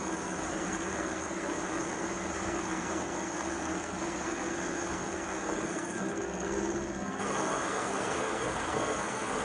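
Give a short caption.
Sieg X2.7L mini mill running an end mill through grey cast iron to cut a slot.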